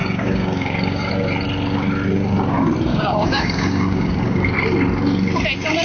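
Small petrol engine, most likely a string trimmer, running steadily at an even pitch in the background.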